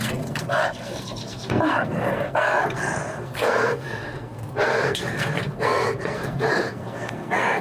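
A young woman's heavy, frantic panting, about one loud breath a second, under a steady low hum.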